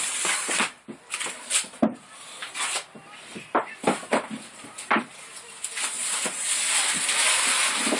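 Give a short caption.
Self-adhesive vinyl flooring planks being handled and laid: irregular light taps and knocks.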